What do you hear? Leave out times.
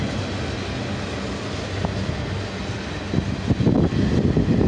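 Freight cars of a mixed manifest train (tank cars, autoracks, boxcars) rolling past.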